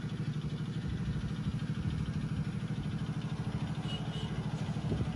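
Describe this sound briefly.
Small engine of a homemade mini Massey Ferguson 385 tractor idling steadily with a rapid, even chug.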